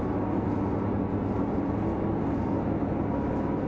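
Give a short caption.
Interior running sound of a JR KiHa 75 diesel railcar pulling away and accelerating.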